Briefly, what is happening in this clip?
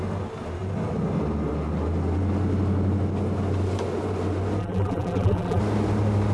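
Centurion Typhoon wakeboard boat under way, its engine running with a steady hum over the rush of the churning wake and wind on the microphone, pulling a wakeboarder.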